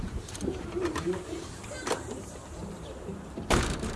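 A dove cooing a few times, soft and low. A short, loud thump comes near the end.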